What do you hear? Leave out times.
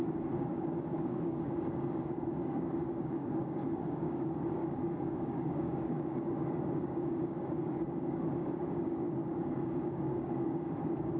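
Steady drone of a Boeing 737-800's CFM56-7B turbofan engines and rushing air heard inside the passenger cabin in flight, with a thin, steady high whine above it.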